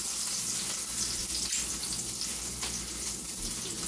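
Food sizzling softly in a cast-iron skillet, a steady hiss. There is a sharp click about one and a half seconds in and a fainter one near three seconds.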